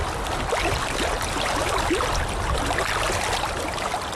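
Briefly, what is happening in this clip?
Water lapping and splashing against the side of a boat.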